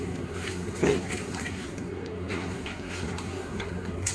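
Hands squelching raw chicken pieces through a thick, wet spice marinade in an aluminium pot, with one sharp knock about a second in. A steady low hum runs underneath.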